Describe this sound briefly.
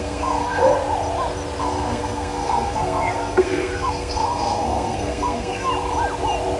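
A busy chorus of wild birds calling, with many short overlapping low whistled and cooing notes, over a steady faint hum.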